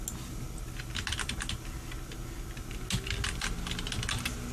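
Typing on a computer keyboard in two short runs of keystrokes, one about a second in and a longer one from about three seconds in that starts with a louder click.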